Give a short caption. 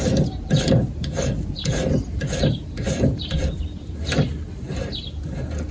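New track rod end being wound by hand onto the greased thread of a Ford Fiesta Mk7's inner track rod.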